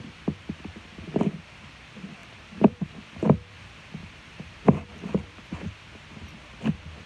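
Glitter slime being pushed and squished down into its jar by hand: irregular soft squelching thumps, about a dozen, the loudest about two and a half and four and a half seconds in.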